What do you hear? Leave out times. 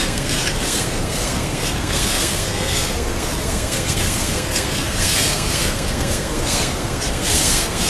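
Hands rubbing and sliding a sheet of EVA craft foam, a dry scuffing in repeated strokes.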